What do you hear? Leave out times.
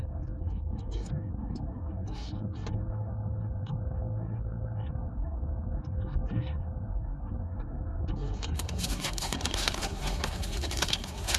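Steady low road rumble inside a moving car's cabin.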